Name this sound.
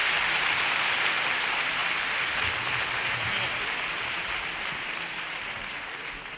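audience applause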